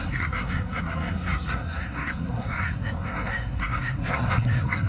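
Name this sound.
duck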